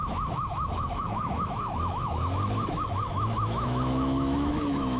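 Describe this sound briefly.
Police motorcycle siren sounding a fast warble throughout, over the motorcycle's engine revving up and down as it accelerates and slows, with steady wind noise.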